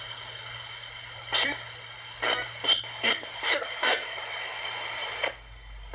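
Radio static from a Radio Shack 20-125 radio hacked as a ghost box, sweeping across the band and played through a Marshall MS-2R mini amp. About halfway through, several short choppy blips of broadcast sound break through the steady hiss. The hiss cuts out abruptly near the end.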